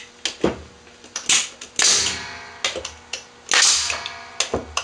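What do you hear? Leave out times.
Pneumatic brad nailer driving brads into plywood.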